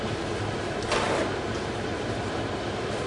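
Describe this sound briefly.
A sheet of paper rustling and crinkling as it is laid over a pot of biryani and pressed around the rim to seal it for dum cooking. There are three short rustles.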